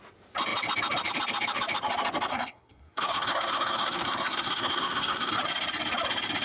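Hacksaw cutting through the steel of a railroad-spike blade blank clamped in a vise: fast, steady sawing strokes starting under half a second in, stopping briefly about two and a half seconds in, then running on.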